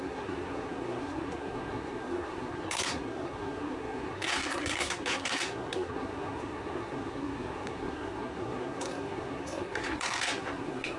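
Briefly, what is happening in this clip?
Metal hex keys clinking and rattling in a plastic box as a hand rummages through them.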